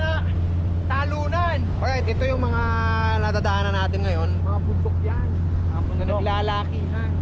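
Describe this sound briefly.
Steady low drone of a boat's engine under way, with voices over it throughout.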